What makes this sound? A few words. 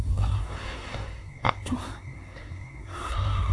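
breathing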